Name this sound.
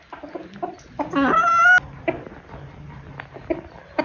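chicken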